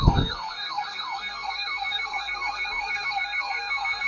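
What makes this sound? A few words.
weather radio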